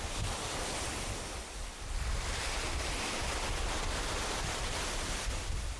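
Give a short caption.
Strong wind buffeting the microphone over Mediterranean waves breaking and washing against a rocky breakwater.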